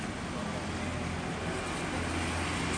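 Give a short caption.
Road traffic noise with a steady low engine hum running throughout, and voices mixed in.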